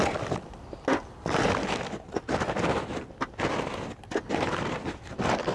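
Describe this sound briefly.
Paper sack of charcoal briquettes being handled and opened: stiff paper crinkling and rustling in irregular bursts, with a few sharp clicks.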